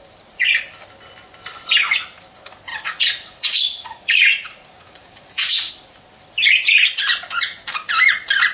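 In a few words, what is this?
budgie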